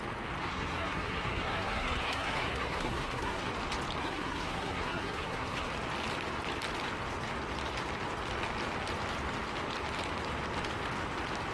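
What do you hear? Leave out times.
Steady rain falling on a sheet-metal roof: an even hiss dotted with many small, sharp drop ticks.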